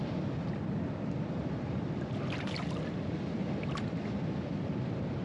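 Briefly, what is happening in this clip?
Steady rushing noise of wind on the microphone and moving water.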